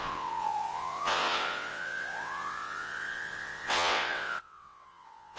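Police car siren wailing in a slow, wide sweep, its pitch falling, then rising and falling again. Two loud short bursts of noise cut across it, about a second in and about three and a half seconds in, and it goes much quieter near the end.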